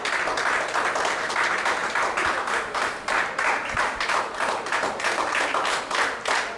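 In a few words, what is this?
clapping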